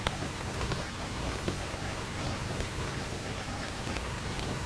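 Steady hiss and low hum of an old film soundtrack, with a few faint crackling clicks, and no other sound.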